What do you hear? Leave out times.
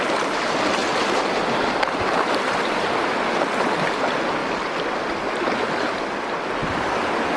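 River current rushing over a shallow, choppy riffle, a steady hiss of moving water.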